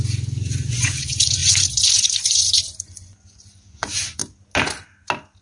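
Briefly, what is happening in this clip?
A large kitchen knife scraping scales off a carp on a chopping board.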